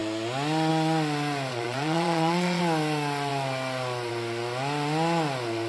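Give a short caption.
Chainsaw idling.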